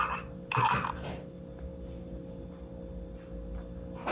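A few sharp clicks and clinks from handling a coffee cup and coffee maker, near the start and again near the end, over a faint steady hum.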